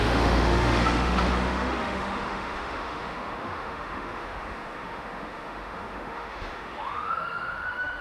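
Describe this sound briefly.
Siren on a fire service Toyota Hilux rescue pickup wailing down and back up.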